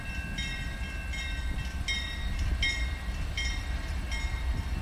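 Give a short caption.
Diesel locomotives of an approaching freight train, their engines rumbling louder as they near.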